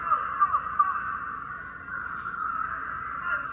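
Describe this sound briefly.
Spectators and coaches shouting and yelling at a wrestling match, heard thin and tinny through a television's speaker.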